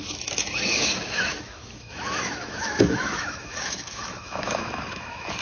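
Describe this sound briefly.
Dry brush and leaves rustling and crunching.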